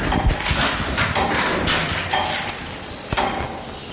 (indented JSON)
{
  "title": "Dubrovnik, July 1992, the city tower clock - winding up",
  "date": "1992-07-13 09:20:00",
  "description": "two big wheels turned around manually, 100x each every second day; an old man did it regularly during months of shelling",
  "latitude": "42.64",
  "longitude": "18.11",
  "altitude": "8",
  "timezone": "Europe/Zagreb"
}